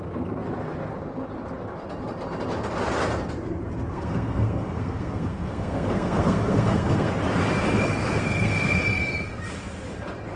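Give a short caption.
Expedition Everest roller coaster train running along its track, heard from a rider's seat: a continuous rumble of wheels on rail.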